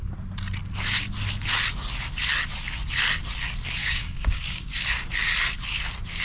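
Hand float scraping over wet, freshly poured concrete in repeated back-and-forth sweeps, about two strokes a second, starting about half a second in. This is the floating stage of finishing a concrete slab by hand.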